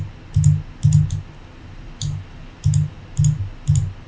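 Computer mouse button clicking about ten times at uneven intervals. Each click is a quick double tick with a dull knock under it.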